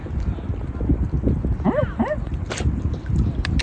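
Choppy, low sloshing and dabbling of a mute swan feeding at the surface right by the microphone. About halfway through come two short squeaky calls that rise and then fall, and a few sharp clicks follow near the end.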